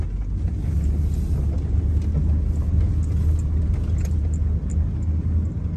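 Car driving slowly over rough ground, heard from inside the cab: a steady low engine and tyre rumble, with a few light knocks and rattles.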